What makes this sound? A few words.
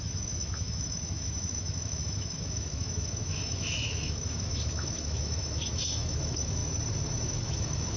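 insects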